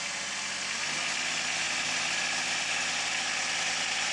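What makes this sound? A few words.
tractor engine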